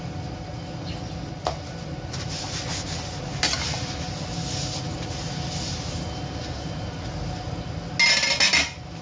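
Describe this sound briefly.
Kitchen handling sounds as raw pork chops are patted dry with paper towels on a plastic cutting board: soft rustling and a couple of single sharp knocks.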